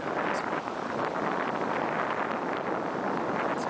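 Steady wind blowing across the microphone, an even rushing noise, mixed with surf washing onto a sandy beach.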